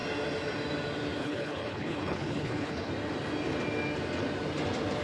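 Double-stack intermodal train's loaded well cars rolling past: a steady rumble of steel wheels on rail with faint high wheel squeal, and a few clicks near the end.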